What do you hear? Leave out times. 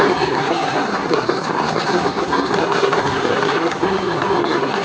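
Small hard caster wheels of a wooden pallet-board toolbox rolling over rough concrete under the weight of a child, a steady rattling rumble.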